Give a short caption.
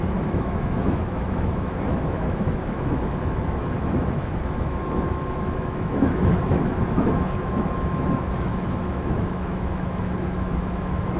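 Inside a JR 213 series electric train car (KuMoHa 213-3, a motored car) under way: steady running noise with a thin whine.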